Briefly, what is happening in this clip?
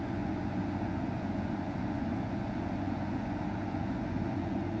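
Komatsu PC200 excavator's diesel engine running steadily.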